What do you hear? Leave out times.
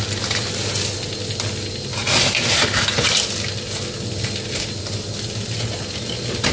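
Wooden spatula stirring sugar-coated peanuts in a metal pan, the nuts rattling and scraping in irregular bursts, with a faint steady low hum beneath. The sugar has set into a dry crystallized coating on the nuts.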